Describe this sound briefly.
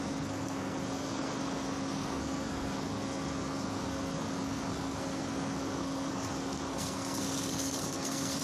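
Processing-plant machinery running with a steady hum, under waste water pouring off a chute and splashing into a floor drain.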